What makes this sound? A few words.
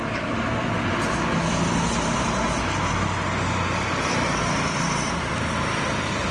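jet aircraft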